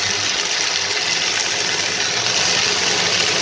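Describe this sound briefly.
Chopped mixed vegetables frying in oil in a kadai, giving a steady sizzle.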